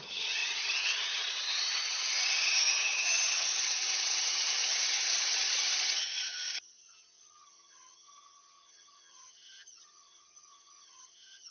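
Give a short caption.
A Dremel rotary tool with a cut-off wheel.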